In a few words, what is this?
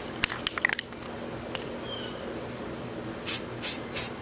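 spray can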